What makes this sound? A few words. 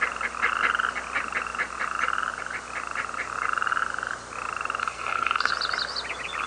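egret chicks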